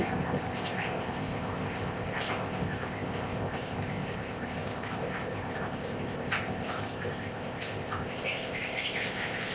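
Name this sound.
noise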